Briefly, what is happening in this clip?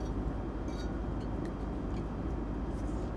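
Steady cabin roar of an airliner in flight, with a few light clinks of metal cutlery against a plate.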